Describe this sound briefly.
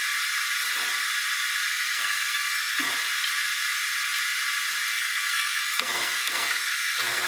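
A steady hiss throughout.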